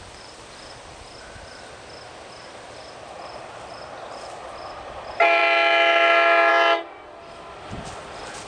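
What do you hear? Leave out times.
GO Transit commuter train approaching and sounding its Nathan K5LA multi-chime air horn.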